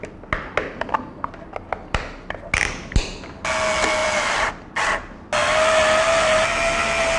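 Small clicks and taps of a plastic case lid being fitted by hand. Then an electric screwdriver runs at a steady pitch, driving screws into the lid: about a second, a short burst, then a longer run near the end.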